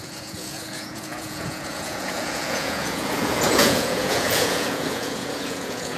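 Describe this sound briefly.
Outdoor roadside ambience with indistinct voices.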